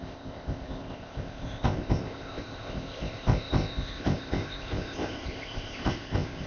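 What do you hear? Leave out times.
Seven-car JR Kyushu electric multiple-unit train, including 817 series 3000 cars, running into a station and braking to a stop. The wheels clatter over rail joints as the cars pass.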